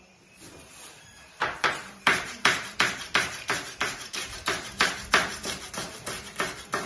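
Kitchen knife chopping vegetables on a cutting board: a steady run of sharp knocks, about three a second, starting about a second in.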